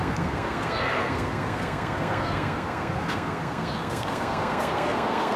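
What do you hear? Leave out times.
A vehicle engine running steadily, with a few faint short chirps and clicks over it.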